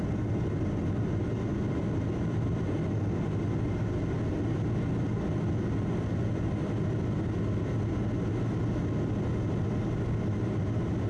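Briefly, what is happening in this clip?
Boeing 777-200ER's Rolls-Royce Trent 892 turbofans at takeoff thrust, heard inside the cabin over the wing.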